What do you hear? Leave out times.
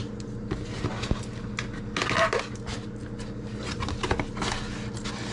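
Paper and plastic mailer packaging crinkling, rustling and tearing by hand as a taped parcel is opened.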